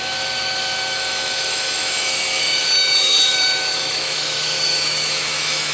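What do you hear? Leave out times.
Masking tape being pressed and smoothed onto plywood, with soft rustles and clicks.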